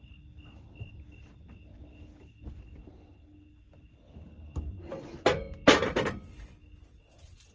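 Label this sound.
cast-iron pan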